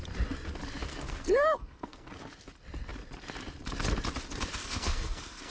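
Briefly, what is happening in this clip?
Mountain bike rolling fast down a leaf-covered dirt singletrack: tyre noise, knocks and rattles of the bike over bumps, and wind on the helmet microphone.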